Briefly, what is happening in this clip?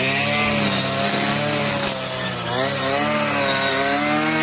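String trimmer's engine running, its pitch swinging up and down as it is throttled.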